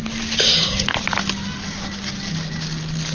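Leaves and thin twigs of a small shrub rustling and crackling as a hand pushes in among the stems, with a few sharper crackles about a second in, over a steady low hum.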